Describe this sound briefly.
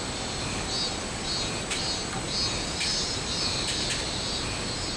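Robust cicadas (minmin-zemi) singing.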